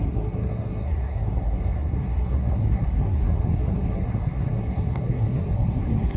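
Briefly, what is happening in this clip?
Steady low rumble inside a moving car's cabin: tyres running over a snow-covered road, with the engine under it. A few faint ticks sound now and then.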